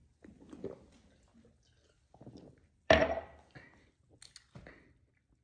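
Gulps of carbonated strawberry Ramune soda drunk straight down from a glass, followed about three seconds in by one short, loud sound from the drinker's throat.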